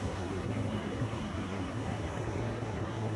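Diesel locomotive engine running with a steady low rumble as the train approaches slowly along the track.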